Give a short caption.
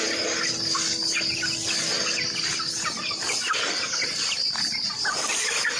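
A flock of white broiler chickens clucking softly and pecking feed off dry ground, with many small scattered pecks and calls. A steady high insect drone runs behind them.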